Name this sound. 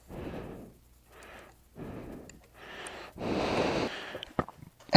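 breathing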